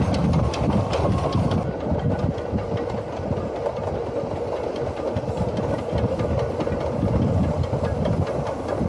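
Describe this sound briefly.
Narrow-gauge steam locomotive working hard with a train, its exhaust beats chuffing in a rapid steady rhythm over the rattle of the running gear.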